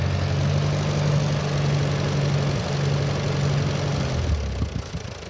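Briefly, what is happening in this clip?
1945 Farmall B tractor's four-cylinder engine running steadily at a low, even speed as the tractor drives on pavement. It grows louder as the tractor comes close.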